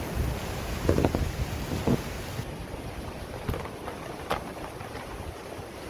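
Small mountain river rushing over boulders in shallow rapids, a steady hiss of white water. A few short sharp sounds sit on top, the loudest about a second in.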